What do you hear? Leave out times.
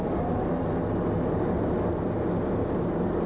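Optare Solo midibus engine and running noise heard inside the saloon: a steady low hum with light rattles.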